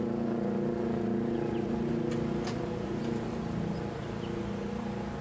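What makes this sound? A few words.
engine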